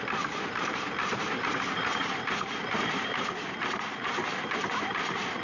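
Sweep-driven drag saw running: its iron gearing, flywheel and linkage clatter in a fast, even rhythm of several clicks a second.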